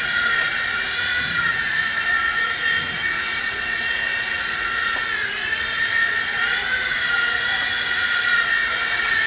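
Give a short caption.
WLtoys V911 micro 4-channel RC helicopter whining steadily in flight from its small electric motors and spinning rotor.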